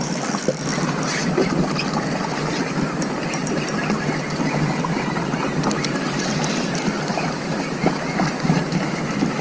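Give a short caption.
Water splashing and lapping against a boat's hull, with wind on the microphone and scattered small knocks and clicks.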